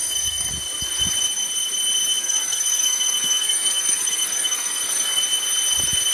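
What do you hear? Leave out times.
Steady rush of running water.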